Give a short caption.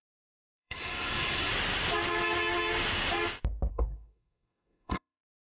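Street traffic noise with a car horn honking, which cuts off suddenly.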